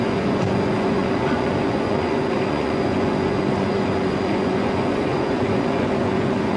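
A steady mechanical hum over a constant background noise, holding level and pitch throughout.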